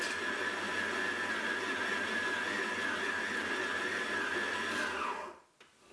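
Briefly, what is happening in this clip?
Stand mixer motor running steadily as its dough hook kneads bread dough in a stainless steel bowl, a steady whine.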